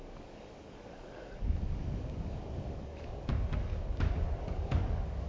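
Wind rumbling on an outdoor microphone in uneven gusts, coming in about two seconds in, with a few faint clicks in the second half.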